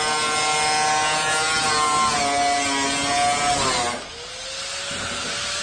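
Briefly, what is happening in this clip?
Small angle grinder with a cut-off wheel cutting through sheet metal, its motor whine wavering in pitch under load over a harsh grinding rasp.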